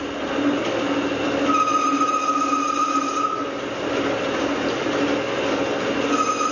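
Metal lathe spinning up and running with a steady hum. Twice a carbide insert tool cuts into the metal workpiece, bringing a high, steady ringing tone, the second cut starting near the end.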